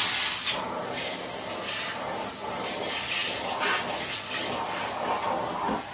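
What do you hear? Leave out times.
Numatic Henry cylinder vacuum cleaner running, its crevice tool sucking along the edges of carpeted stair treads. The hissing rush of air swells and fades as the nozzle is pushed along and pressed into the carpet.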